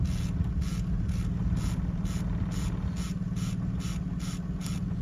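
Boat motor running steadily at trolling speed, with an even mechanical clicking about two and a half times a second over it.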